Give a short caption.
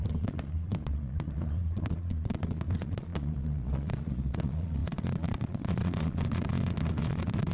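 Barrage of aerial firework shells bursting.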